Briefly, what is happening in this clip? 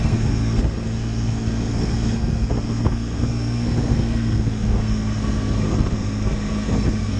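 Snowmobile engine running steadily while the sled travels along the trail.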